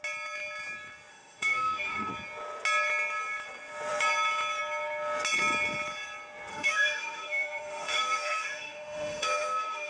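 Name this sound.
locomotive bell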